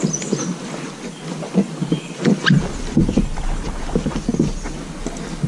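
Kayak paddling: irregular splashes and drips from the paddle with light knocks against the plastic hull, two sharper knocks about halfway through.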